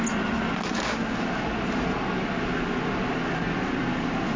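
Steady hum and rush of a pizzeria kitchen's exhaust hood and deck oven running, with a short scrape about a second in as a wooden pizza peel slides a pizza out across the oven deck.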